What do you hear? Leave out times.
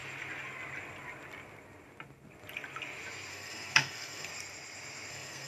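A metal spoon stirring a thin mixture of starch and water in a ceramic dish: liquid swishing, with a few sharp clinks of the spoon against the dish.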